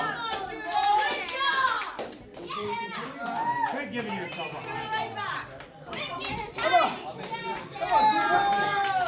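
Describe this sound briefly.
Children's high-pitched voices shouting and yelling over one another, with a few sharp knocks mixed in.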